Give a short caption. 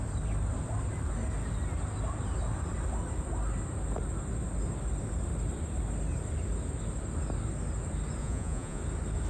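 Outdoor ambience: a steady high insect drone over a low rumble, with a few faint bird chirps.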